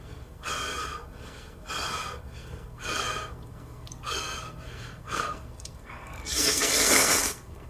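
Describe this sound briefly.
A person slurping Buldak spicy ramen noodles from a bowl.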